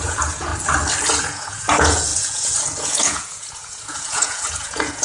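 Curry masala sizzling as it fries in a steel pan, stirred and scraped by a steel spoon, with a few sharper scrapes and clinks of the spoon against the pan.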